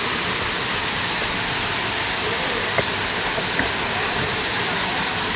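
Talakona waterfall, water cascading down stepped rock ledges in a steady rush, with two short clicks about two and a half and three and a half seconds in.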